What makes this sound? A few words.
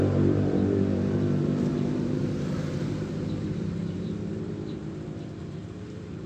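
vehicle engine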